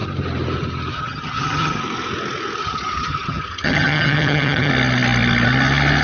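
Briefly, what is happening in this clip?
Heavy vehicle engine sounds laid over the picture: engines revving up in pitch and idling steadily, in pieces that switch abruptly several times.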